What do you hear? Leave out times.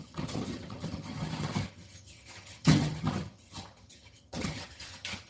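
Plastic bags and wrappers rustling and crinkling in irregular handfuls as clutter is sorted and dropped into a plastic bin, with scattered bumps and knocks of things being handled.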